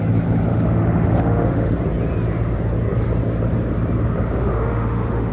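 Military helicopter flying, a steady low drone of its engines and rotor with a constant hum and no change in pitch.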